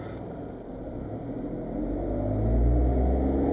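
Car engine and road noise heard from inside the cabin, growing steadily louder with a deepening low rumble over the last two seconds as the car picks up speed.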